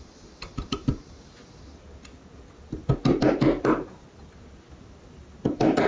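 Ball-peen hammer tapping on a small red-painted metal toy part: a few light taps about half a second in, then two bursts of quick, harder taps, one near the middle and one near the end.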